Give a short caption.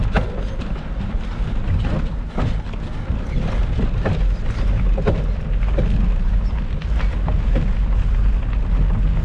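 Mountain bikes riding a rocky dirt trail, heard through an action-camera microphone on a following bike: a steady deep rumble of wind buffeting the microphone, tyres rolling over gravel and rock, and frequent sharp clicks and rattles as the bike hits stones.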